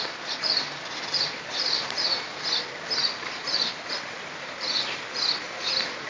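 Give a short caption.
Steady rain hissing, with a few sharp ticks, while a small bird chirps repeatedly in quick pairs and threes of short high notes.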